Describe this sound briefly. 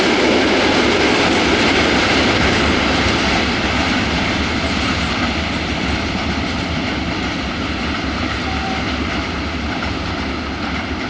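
Freight train of high-sided open wagons rolling past close by.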